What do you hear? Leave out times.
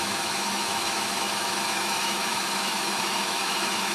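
Einhell TE-CD 18 Li-BL brushless cordless drill boring a 4 mm bit through a steel flat bar. After a few light clicks.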